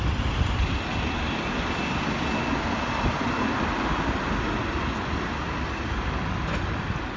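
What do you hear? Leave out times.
Volvo hybrid double-decker bus pulling away from the stop and driving off, heard over steady street traffic.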